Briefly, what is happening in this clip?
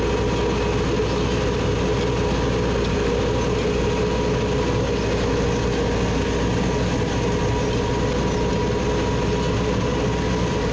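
Massey Ferguson 4x4 tractor's diesel engine running steadily under load, heard close up from the driver's seat as it pulls through a flooded, muddy paddy field. The sound is loud and even throughout, with a constant whine over the engine's rumble.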